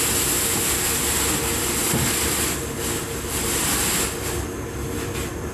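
Steady hiss of food cooking on the stove, from a pan of diced chicken gizzard bopis with a pot of soup behind it, over a faint steady hum. A single knock comes a little over one and a half seconds in.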